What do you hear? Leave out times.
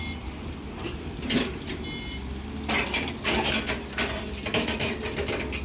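Mahindra 475 DI tractor's diesel engine idling steadily, with loads of soil and clods clattering and thudding into a steel tractor trolley as it is filled.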